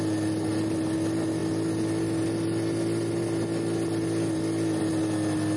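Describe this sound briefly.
Honda Astrea Legenda underbone motorcycle's four-stroke single-cylinder engine running at steady cruising speed, heard from the rider's seat.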